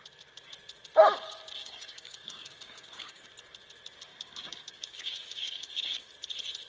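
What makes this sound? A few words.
dog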